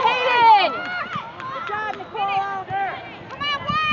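Several high-pitched voices shouting and calling out over one another, loudest in the first second and again near the end.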